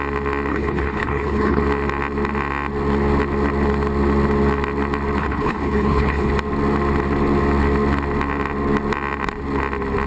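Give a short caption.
Firefish jet boat's engine running steadily while under way. The engine note shifts a few times.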